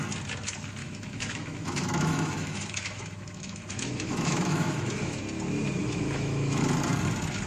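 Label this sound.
mixer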